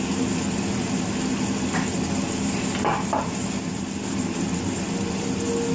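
A ladle clinks twice against crockery about two and a half seconds in, as béchamel sauce is ladled over pasta in a glass baking dish, over a steady background hum.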